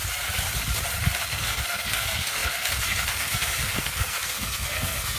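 Waxless cross-country skis gliding downhill on a groomed snow track, a steady noisy hiss of the ski bases on the snow, over an uneven low rumble.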